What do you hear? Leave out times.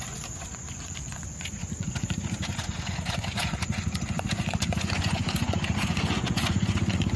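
Dogs eating dry kibble, crunching and chewing with their muzzles in plastic bowls, over a steady low background rumble.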